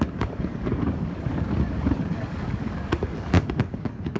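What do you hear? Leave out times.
Aerial fireworks going off without a break: many overlapping bangs and crackles from bursting shells over a continuous low rumble.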